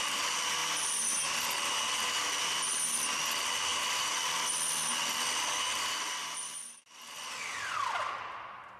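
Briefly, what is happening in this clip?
Belt-driven electric motor and grinding wheel of a chain saw sharpener with automatic feed running.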